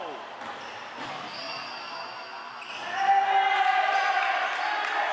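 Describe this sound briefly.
Basketball game on a hardwood gym court: a ball bouncing, sneakers squeaking in quick short glides, and indistinct calls from players and spectators, all echoing in the gym.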